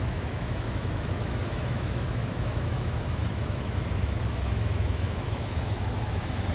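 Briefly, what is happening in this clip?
Steady city road traffic: cars and motorcycles driving past, with a constant low rumble.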